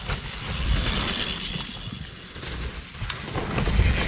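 Mountain bike tyres hissing and skidding through wet, muddy trail, with scattered rattles and clicks. The sound swells about a second in and again near the end, over a gusty wind rumble on the microphone.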